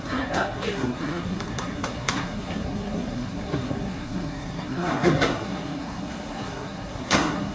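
Busy commercial kitchen: a steady background hum with scattered clinks and knocks of metal pans and utensils and faint voices, and one sharp clatter near the end.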